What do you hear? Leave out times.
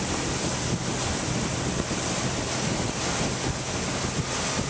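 Steady rush of a motorboat's churning wake at towing speed, with wind buffeting the microphone and a low, even engine hum underneath.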